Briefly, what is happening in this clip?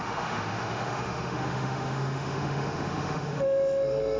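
Diesel railcar running along the line, heard from inside the passenger car: a steady low engine hum over the rumble of the wheels on the rails.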